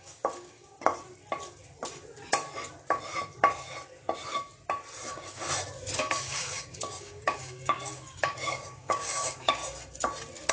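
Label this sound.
spoon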